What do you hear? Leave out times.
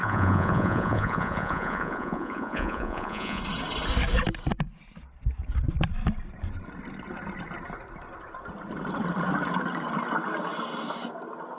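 Scuba breathing heard underwater.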